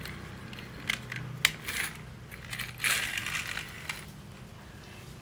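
Plastic toy garbage truck being handled and pushed across rough concrete: a few sharp plastic clicks, then gritty scraping as its wheels roll over the grit.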